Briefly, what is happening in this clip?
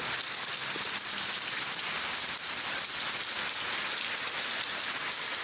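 Heavy rain falling steadily, a loud even hiss of rain on surfaces.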